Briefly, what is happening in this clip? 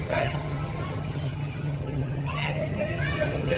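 Voices talking over a steady low rumble.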